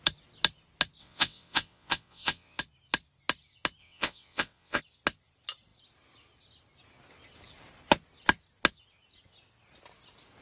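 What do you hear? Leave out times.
A wooden peg being hammered into a hole to pin two green branches together.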